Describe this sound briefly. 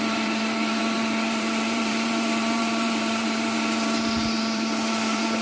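Electric mixer grinder running steadily at full speed, blending tender coconut flesh with coconut water in its steel jar.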